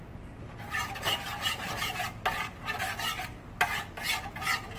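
Metal spoon stirring thick barbecue sauce and melting butter around a frying pan, scraping the pan about three times a second, with a couple of sharp clicks of the spoon against the metal.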